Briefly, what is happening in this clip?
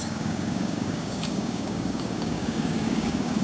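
A small engine running steadily close by.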